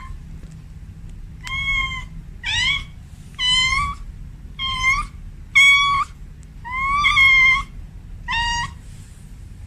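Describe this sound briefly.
Kitten meowing: a run of about nine short, high-pitched meows, some bending up or down in pitch.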